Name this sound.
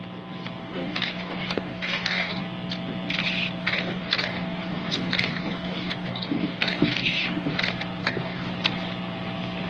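hum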